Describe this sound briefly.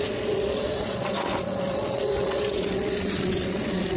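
Hoover upright vacuum cleaner running, its motor's steady hum under a constant crunching crackle and rattle as it sucks up a pile of lint strewn with coins, glitter and foil scraps from a carpet.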